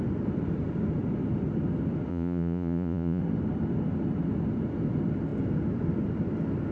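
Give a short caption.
Steady cabin drone of a Boeing 737-800 in flight: an even, low rush of airflow and engine noise with a few faint steady tones over it.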